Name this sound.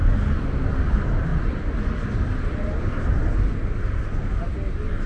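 elevated train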